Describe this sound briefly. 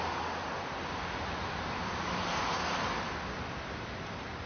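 Road traffic.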